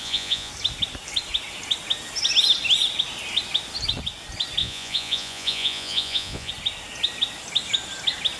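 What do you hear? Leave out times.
Nuthatch (rambatan) calling.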